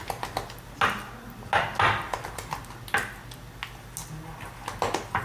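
A spoon stirring thick peanut butter frosting in a glass bowl: a steady run of light clicks and scrapes, with several sharper knocks of the spoon against the glass.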